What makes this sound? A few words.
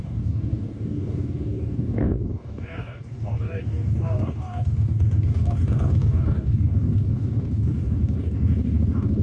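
motorcycle engine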